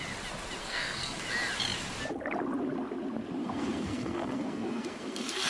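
Sea water sloshing and rushing at the surface as a seal swims. About one and a half seconds in, the hiss drops away suddenly and a lower, fuller rush of water takes over.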